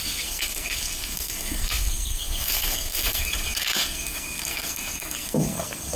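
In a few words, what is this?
dragged branch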